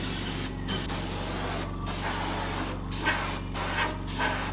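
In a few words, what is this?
spray gun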